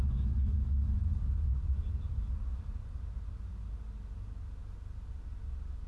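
Low rumble of a car's engine and tyres heard from inside the cabin, dropping to a quieter steady hum about two and a half seconds in as the car slows to a stop in a traffic queue.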